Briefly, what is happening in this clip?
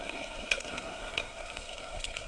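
Underwater ambience picked up by an action camera in its waterproof case: a steady hum with a constant crackle of faint clicks, and a few low sweeping sounds now and then.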